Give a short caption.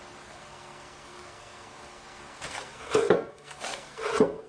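A steady low hum of room or machine noise with a few faint steady tones.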